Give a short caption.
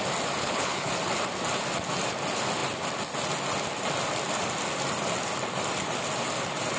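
Heavy rain pouring onto a concrete yard and leafy plants: a steady, dense hiss with many small drop splashes through it.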